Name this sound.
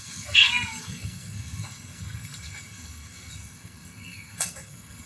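cat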